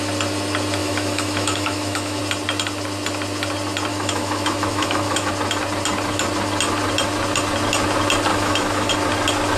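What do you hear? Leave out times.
Milling machine running with a face mill taking light skimming cuts across the top of an aluminium billet: a steady motor hum with rapid, even ticking as the cutter bites. These are shallow passes to find the high spots before deeper cuts.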